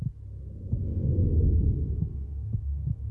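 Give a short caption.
Film sound-design heartbeat.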